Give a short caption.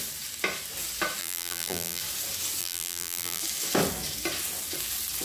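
Raw rice and meat frying in a stainless steel pot with a steady sizzle, stirred with a wooden spoon that scrapes and knocks against the pot with frequent short clicks.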